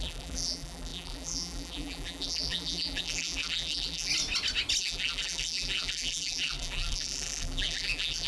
Sound effects > Animals
250427-12h53 Interesting bird
Subject : An interesting bird sound. Date YMD : 2025 04 27 12h53 Location : Gergueil France. Hardware : Zoom H5 stock XY capsule. Weather : Processing : Trimmed and Normalized in Audacity.
2025, H5, XY, Village, Spring, Rural, Zoom, Outdoor, Ambience, Gergueil, bird, April